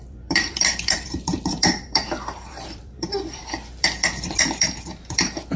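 A fork stirring dry ingredients in an enamel mug, clinking and scraping against the sides in quick, irregular strikes, with a few short pauses.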